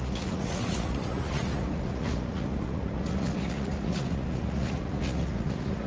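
Footsteps about twice a second over a steady rumble with a constant low hum, as of someone walking while filming on a hard store floor.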